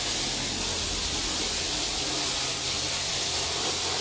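Pressure-washer jet spraying high-pressure water onto a motorcycle's rear wheel and underside: a loud, steady hiss with a steady low hum beneath it.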